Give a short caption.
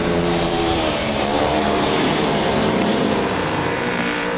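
Engines of sport vehicles passing through a corner, revving with pitch that rises and falls, in four short clips separated by brief silent cuts.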